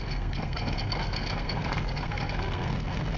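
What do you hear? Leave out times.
Earthquake shaking filmed from a high building: a loud, steady deep rumble with dense rattling and clattering running through it.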